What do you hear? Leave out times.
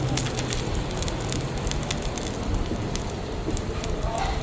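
Roti canai with egg and minced meat frying on a flat iron griddle: hot oil sizzling and crackling, with many small pops all through.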